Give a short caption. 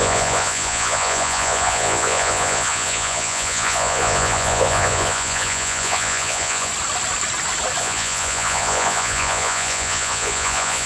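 Shallow creek trickling and running over rocks and stones, a steady wash of water sound.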